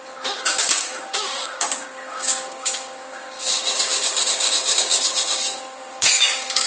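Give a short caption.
Hand tools working on the steel brackets of a homemade snowplow wing: scattered clicks and scrapes.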